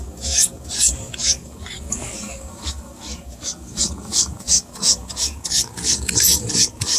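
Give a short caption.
Cat claws raking a corrugated cardboard scratcher.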